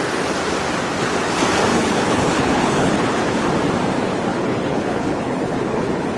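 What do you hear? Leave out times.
Ocean surf washing against the rocks of a stone jetty and shore, a continuous hiss, with wind buffeting the microphone as a low rumble.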